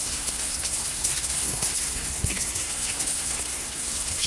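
Steady rain falling, with individual drops pattering and ticking close by. A couple of low thumps sound near the end.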